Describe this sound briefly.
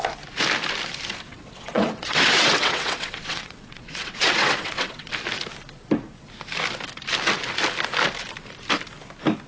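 Brown paper lunch bag crinkling and rustling in short bursts as food is pulled out of it, with a few sharp knocks of items being set down on the table.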